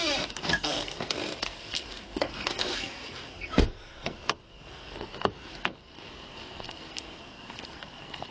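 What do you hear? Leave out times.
Police car parking.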